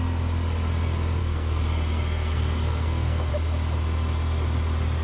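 Yamaha Wolverine four-seat side-by-side's engine running at a steady speed as it drives across sand, a constant low drone heard from inside the cab with no revving.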